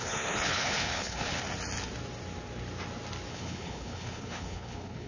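Gizzard shad sizzling on a gas grill as the double wire grilling rack is turned over: a loud hiss for about the first two seconds, settling to a steadier sizzle over a low steady hum.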